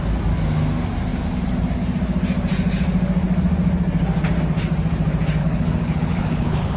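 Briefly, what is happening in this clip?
Engine of a double-decker bus running close by: a steady low hum.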